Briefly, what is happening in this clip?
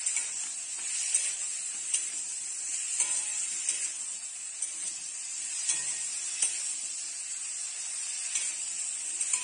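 A metal spatula scraping and knocking against a metal kadai, in short irregular strokes, while star fruit pieces frying in oil are stirred. Under it runs a steady hiss from the hot pan.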